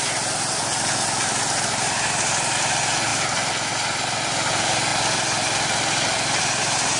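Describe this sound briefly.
Mini rubber-track combine harvester running while it cuts and threshes wheat: a loud, steady engine-driven machine noise.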